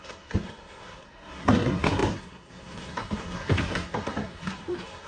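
A rolled mattress in plastic wrap scraping and rustling against the cardboard box it is being pulled out of, with the loudest scrape about two seconds in and shorter scrapes after.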